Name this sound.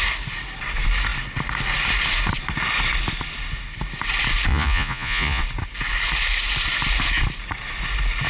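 skis on snow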